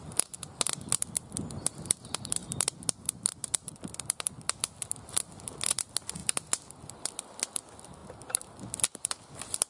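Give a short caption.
Small campfire of split kindling sticks and dry grass crackling, with a dense run of quick sharp snaps and pops.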